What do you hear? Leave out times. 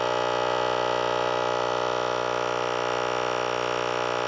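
ASMAX T10 portable tyre inflator's compressor running steadily, pumping air into a camper van tyre to bring it up from about 5.4 to a preset 5.5 bar.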